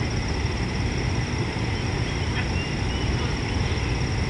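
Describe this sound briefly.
Steady high insect drone with scattered short bird calls on top, over a low rustling background.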